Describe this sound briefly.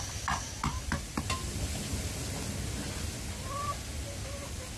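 A metal masher pounding garlic cloves in a steel pan.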